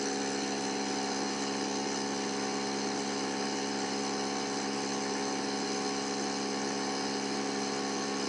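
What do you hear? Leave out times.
Thermal barrier coating demonstrator rig running its heating cycle, with the gas burner flames lit and cooling air flowing through the specimens. It makes a steady machine hum of several steady tones over a hiss.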